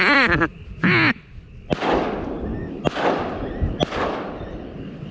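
Three loud duck quacks in quick succession, then three shots from an Adler 12-gauge shotgun about a second apart, each with a long echo tail.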